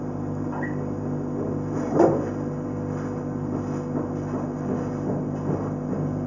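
A classical guitar's last chord dies away, then a single thump about two seconds in and faint shuffling and handling noises as the player gets up from his seat and moves to the camera.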